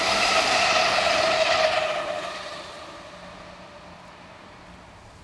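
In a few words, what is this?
electric train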